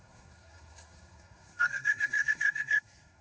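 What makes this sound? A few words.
whistle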